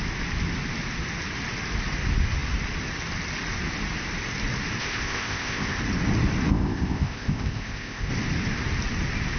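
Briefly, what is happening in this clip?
Steady rain falling, with low rumbles of thunder swelling several times beneath it.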